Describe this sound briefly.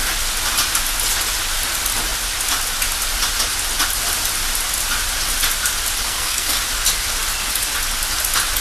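Steady rain falling on a tin roof: a dense hiss of drops with single louder drop hits scattered throughout.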